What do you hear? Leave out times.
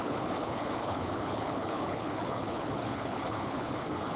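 Ocean surf breaking on the beach, a steady unbroken roar, with a low steady hum underneath.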